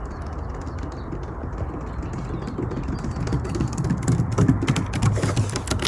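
A Xoloitzcuintle dog's claws and paws clicking on a wooden boardwalk as it runs up, the rapid clicks growing louder as it comes close and passes by.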